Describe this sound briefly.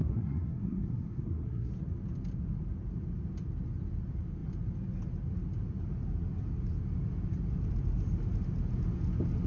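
Cabin noise of an Airbus A330 rolling on the runway just after landing: a loud, steady low rumble of engines and wheels.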